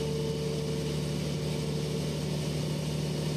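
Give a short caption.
Mercedes O405N city bus heard from inside the passenger cabin: its OM447h six-cylinder diesel engine and ZF 5HP-500 automatic gearbox running steadily. A strong steady high tone and a lower hum run throughout.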